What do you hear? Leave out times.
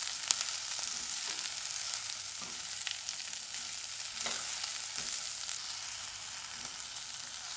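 Sliced onion, bell pepper and chilies sizzling in hot oil in a ceramic-coated wok as they are stir-fried, with a spatula scraping and clicking against the pan.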